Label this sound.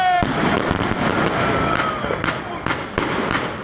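firework cake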